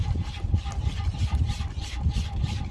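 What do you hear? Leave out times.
Wire balloon whisk beating a flour-and-water dough in a wooden bowl: rapid scraping strokes against the wood.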